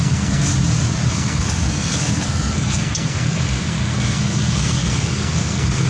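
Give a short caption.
Steady low rumbling outdoor background noise, with a few faint sharp clicks scattered through it.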